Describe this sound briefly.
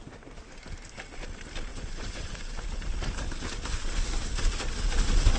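Mountain bike riding a downhill dirt trail: tyre noise over dirt and leaves with wind rushing across the microphone.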